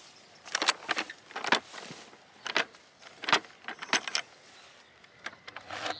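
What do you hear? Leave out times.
Hand-operated post-hole digger working wet soil.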